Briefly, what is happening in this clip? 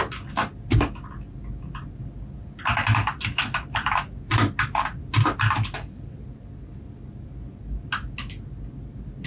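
Typing on a compact mechanical keyboard.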